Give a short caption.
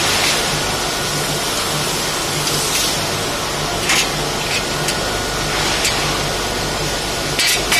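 Slotted steel shelving uprights and beams knocking and clinking as they are fitted together.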